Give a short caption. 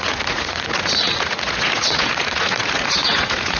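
Steady spring rain falling on woodland and a wet boardwalk, with scattered drips and taps.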